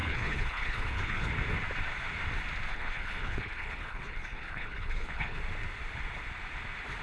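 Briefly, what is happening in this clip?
Strong, gusty storm wind buffeting the microphone near a tornado.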